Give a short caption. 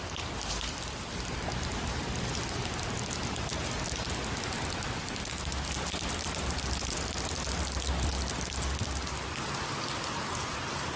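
Rain falling on wet pavement and puddles: a steady hiss of rain with many sharp individual drop hits, and a low rumble underneath.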